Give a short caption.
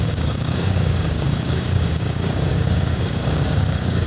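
Vintage racing car engines running as the cars move slowly through the paddock, a steady loud drone with no clear revving.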